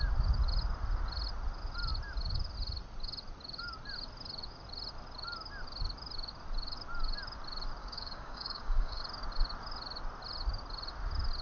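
Wind buffeting the microphone in gusts, over a steady, rapid, high-pitched chirping like an insect and a short rising call repeated every second or two.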